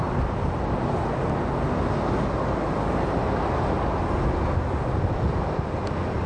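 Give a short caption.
Union Pacific diesel locomotives pulling a freight train, their engines running steadily under load.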